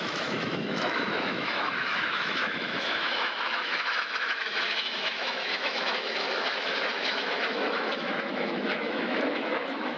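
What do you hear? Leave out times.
Several BAE Hawk T1 jet trainers flying by in close formation, their Adour turbofan engines giving a steady, loud jet rush.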